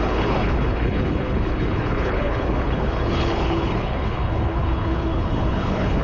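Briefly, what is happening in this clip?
Steady rumble of engines and tyres as a convoy of farm tractors rolls past, with horns sounding.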